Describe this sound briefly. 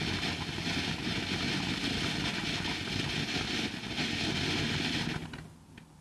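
Ground fountain firework spraying sparks.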